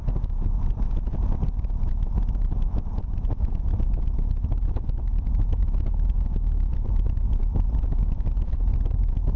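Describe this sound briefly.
Harley-Davidson touring motorcycle cruising at a steady road speed: a steady low engine rumble under heavy wind buffeting on the microphone.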